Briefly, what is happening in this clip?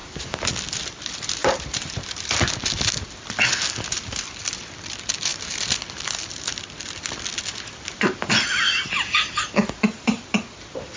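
Kittens scuffling on a fleece blanket.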